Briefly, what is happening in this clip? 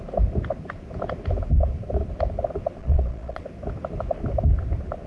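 Flowing stream water heard underwater.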